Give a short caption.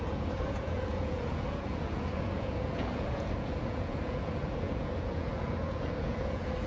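Steady rushing rumble of wind buffeting the microphone high on an open rooftop, mixed with distant city noise, with a faint wavering hum running through it.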